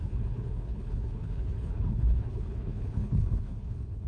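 Road noise inside a moving car's cabin: a steady low rumble of tyres and engine, with two brief louder thumps a little past the middle.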